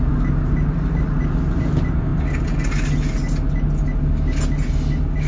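Blue Bird RE CNG school bus's rear-mounted natural-gas engine idling steadily, heard from inside the cabin, with a few light clinks and jingles of loose things rattling about two and a half and four and a half seconds in.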